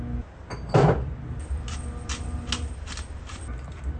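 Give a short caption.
Kitchen sounds.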